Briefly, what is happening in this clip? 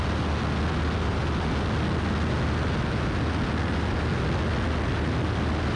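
Beechcraft Bonanza B35's six-cylinder piston engine and propeller droning steadily in flight, with a loud rush of air.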